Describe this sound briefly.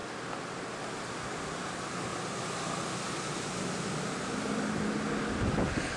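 Tropical-storm wind gusting through leafy trees.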